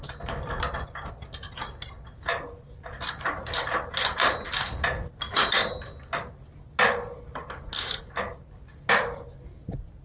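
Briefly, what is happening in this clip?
Steel hardware clinking and knocking as a bolt, washers and nut are fitted to a steel folding hitch cargo rack and tightened with hand tools: irregular metal clicks and clanks with short scraping stretches.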